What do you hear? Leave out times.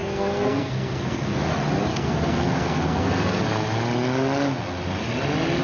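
Several compact demolition-derby cars' engines revving hard at once, their pitch sweeping up and down again and again as the cars accelerate, back up and ram each other on dirt.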